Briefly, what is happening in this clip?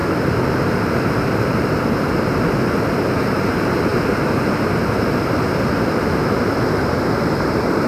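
Steady rush of river water pouring over a low dam and churning through rocky rapids.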